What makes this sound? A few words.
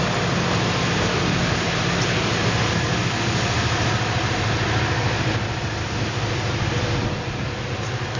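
passenger train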